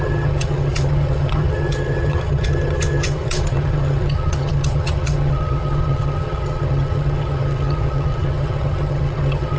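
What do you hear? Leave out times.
Small clicks and ticks of a 3 mm Allen key working the metric bolts of a paintball marker's pistol grip.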